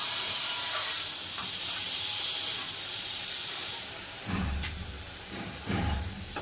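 Chicken in masala gravy cooking in a steaming steel pot: a steady hiss and sizzle while it is stirred with a steel ladle. About four and a half seconds in come two loud, low thumps.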